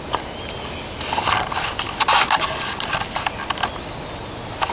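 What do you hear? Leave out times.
A dog chewing on a stick: scattered sharp crunches and snaps at irregular intervals, with a few louder snaps standing out.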